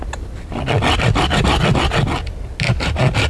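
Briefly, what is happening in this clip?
Hand saw cutting through a knotty log with rapid back-and-forth strokes.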